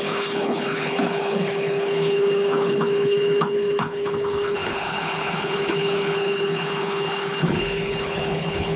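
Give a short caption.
Small shop vacuum running steadily, sucking dust out of a power-vent gas water heater: a rush of air over a steady motor hum.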